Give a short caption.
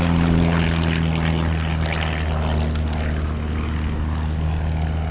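Van's RV-4 aerobatic light plane's piston engine and propeller droning overhead.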